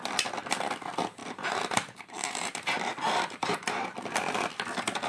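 Fingers and fingernails scratching and prying at a cardboard advent calendar door to open it: a quick run of scrapes and small clicks.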